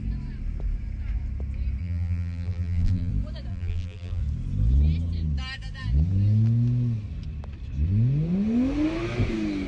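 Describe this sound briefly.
Car engine running at a steady low drone.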